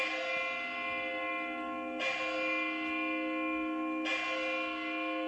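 Church tower clock striking six o'clock on a single bell: three even strokes about two seconds apart, each ringing on into the next.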